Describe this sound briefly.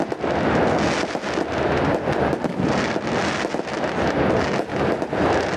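Fireworks display: a dense, continuous crackle of rapid pops and bangs from bursting shells, with no pause.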